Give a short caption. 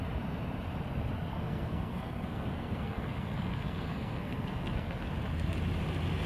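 Boeing 777-300ER's GE90-115B jet engines heard from the ground as the airliner climbs away, a steady low rumble.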